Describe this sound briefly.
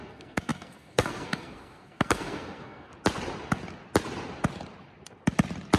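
A 186-shot firework cake firing 20, 30 and 45 mm shells in rapid succession.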